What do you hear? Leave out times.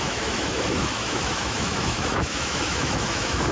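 Wind buffeting the microphone and water rushing past the hull of a boat running under way, with the engine's drone blended in underneath.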